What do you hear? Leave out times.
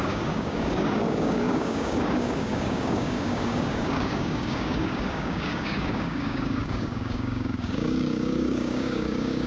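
Motocross dirt bike engine heard from the rider's onboard camera, the revs rising and falling repeatedly with short drops off the throttle, over steady wind and rushing noise on the microphone.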